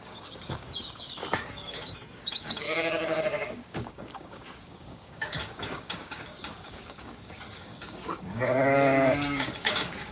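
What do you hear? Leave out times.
Zwartbles sheep bleating while penned and waiting for their feed.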